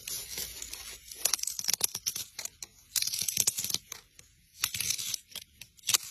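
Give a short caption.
A metal carving loop cutting into a crisp raw root vegetable. Its flesh cracks and splits with irregular runs of short crackling snaps and scraping, pausing briefly now and then.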